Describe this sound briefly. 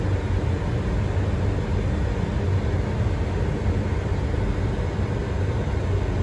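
Steady flight-deck noise inside a Boeing 737-800 on final approach: an even rushing noise over a low hum, holding the same level throughout.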